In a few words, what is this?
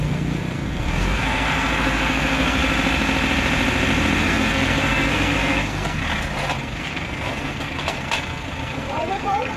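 tractor engine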